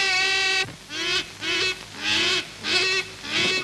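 A woman's voice on an old film soundtrack holds one long note, then breaks into a run of short rising-and-falling cries, about two a second.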